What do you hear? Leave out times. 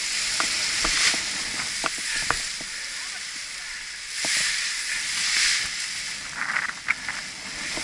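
Wind rushing over the action camera's microphone in gusts, with the nylon canopy and lines of an Edel Power Atlas paraglider rustling and crackling as the wing is kited on the ground.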